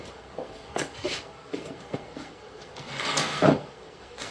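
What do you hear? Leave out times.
Handling sounds as a hen's nest is moved and set in place: scattered light knocks and clicks.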